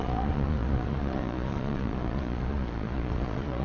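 Steady city street ambience: a low, even rumble of traffic and urban background noise, with no single sound standing out.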